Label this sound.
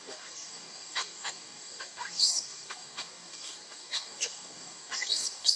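monkey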